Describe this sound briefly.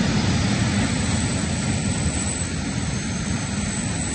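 Freight train of loaded open-top wagons rolling past close by: a steady, loud rumble and rattle of steel wheels on rails.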